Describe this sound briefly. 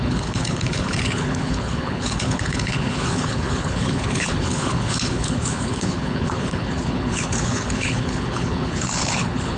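Wood carving knife whittling a wooden blank, slicing off shavings in short, irregular scraping cuts.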